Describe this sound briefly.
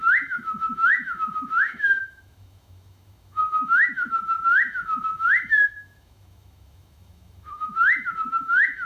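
Whistling: a string of clean whistled notes, short rising and falling glides, single or in pairs with pauses between.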